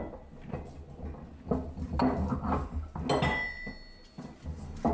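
Heavy steel parts clinking and knocking as a Farmall MD differential with its ring gear is worked into place in the rear housing. One knock a little over three seconds in leaves a short metallic ring.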